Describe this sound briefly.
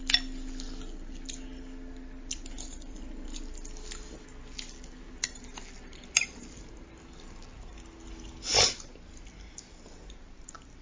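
Close-up eating: wet chewing and small mouth clicks from a mouthful of smothered cabbage and rice, with light spoon sounds against a glass bowl.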